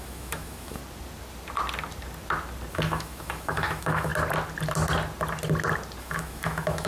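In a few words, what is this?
clicking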